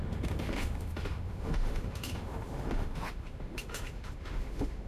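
Three footsteps thudding down a boat's cabin steps about a second apart, with light clicks and clinks in between over a low steady hum.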